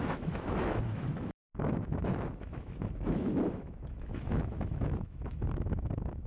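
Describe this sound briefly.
Loud rushing wind buffeting the microphone of a camera during a tandem skydive, gusting unevenly.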